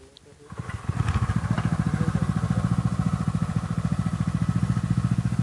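Small engine of a Honda power weeder coming in about half a second in and running steadily with an even, rapid beat of about ten pulses a second.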